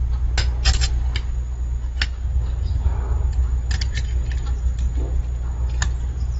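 A handful of sharp, small clicks from a ZTTO spoke tension meter being handled as a steel calibration rod is seated between its pulleys and the lever is worked. The loudest cluster comes about half a second in, and the rest are scattered and fainter, against near silence.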